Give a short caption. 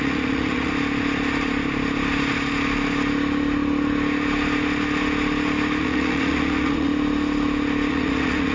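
Motorcycle engine running under way, heard from the rider's seat over a steady rush of wind.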